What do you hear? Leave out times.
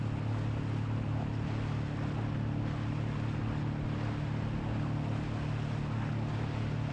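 Outboard motor of a small aluminium boat running steadily under way, with water rushing along the hull.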